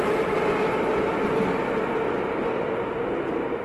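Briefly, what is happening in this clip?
Metro train's electric traction motors whining.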